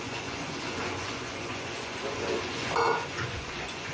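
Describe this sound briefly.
Masala paste sizzling in a steel kadai while tender coconut water is poured in and stirred with a metal spoon.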